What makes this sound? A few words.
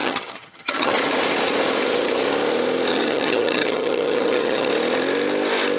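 ATV engine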